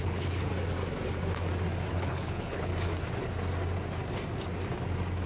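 Steady low hum of a car idling while parked, heard from inside the cabin, with a faint even hiss and a couple of small ticks.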